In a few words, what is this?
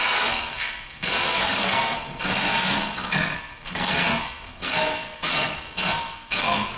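trowel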